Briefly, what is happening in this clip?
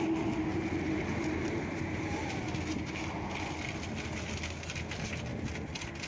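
High-pressure water jet spraying foam off a tipper truck's body and chassis: a steady rushing hiss.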